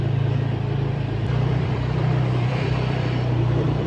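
A motor vehicle engine running steadily, a low pulsing hum that shifts slightly in pitch after a click about one and a half seconds in.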